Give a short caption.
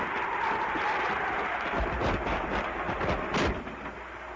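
Film storm effects: wind howling with a wavering whistle.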